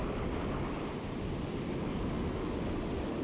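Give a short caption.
Surf breaking on shoreline rocks in a steady roar, with wind buffeting the microphone.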